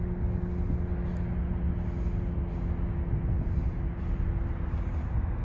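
Distant jet airliner rumble: a steady noisy roar with a low hum held through it that fades out near the end.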